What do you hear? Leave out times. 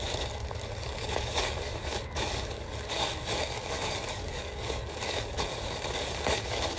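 Plastic packaging crinkling and rustling as it is handled and opened.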